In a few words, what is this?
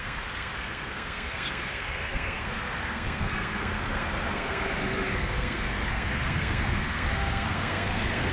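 traffic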